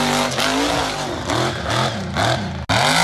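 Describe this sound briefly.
Mega truck's engine revving hard, its pitch climbing and falling again and again as it is pushed through mud and over obstacles. The sound jumps abruptly several times as separate clips are joined.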